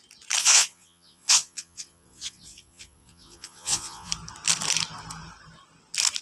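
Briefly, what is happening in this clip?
Plastic Rubik's cube being turned by hand.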